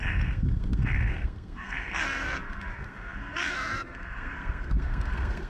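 Crows cawing: four harsh caws, each about half a second long, over a low rumble. A single sharp thump comes about four and a half seconds in.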